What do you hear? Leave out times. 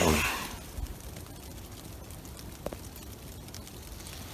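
Rustling of a sleeping bag and gear as someone shifts about and handles the camera.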